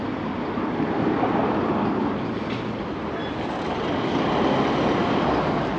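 Steady rushing noise of street traffic, growing a little louder about halfway through.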